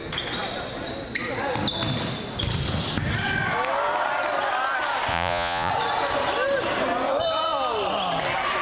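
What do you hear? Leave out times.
Volleyball rally in a reverberant gym: sharp slaps of the ball being served and passed, with short sneaker squeaks on the hardwood floor.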